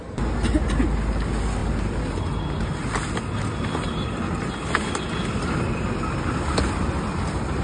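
Metal kulfi vessel being turned by hand inside a large clay matka packed with ice: a steady low grinding rumble with a sharp click about every two seconds.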